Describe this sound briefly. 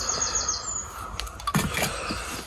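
Loose old bricks being handled in a rubble pile: a few light knocks as bricks are lifted and set against each other.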